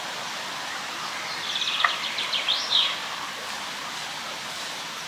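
Spring forest ambience: a steady hiss of wind in the leaves, with one songbird singing a quick phrase of high rapid notes and sweeping whistles about one and a half seconds in, lasting about a second and a half. A sharp click, the loudest sound, falls in the middle of the phrase.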